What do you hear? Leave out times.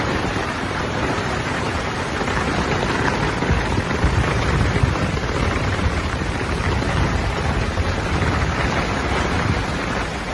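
Steady rain falling on foliage and garden beds, with an even hiss.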